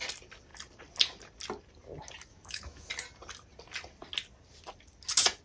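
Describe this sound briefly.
Close-up mouth sounds of eating rice and dal by hand: wet chewing and lip smacks, heard as many short sharp clicks.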